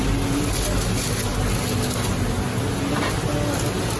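Steady food-stall kitchen din with faint voices in the background, and a few light clicks of metal as fried chicken pieces are scooped and bagged.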